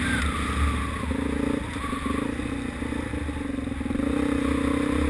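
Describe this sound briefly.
Suzuki DR-Z400's single-cylinder four-stroke engine running off-road.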